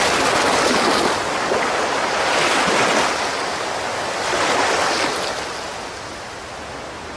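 Sea waves washing in on a shore, each swell rising and falling about every two seconds and growing fainter toward the end.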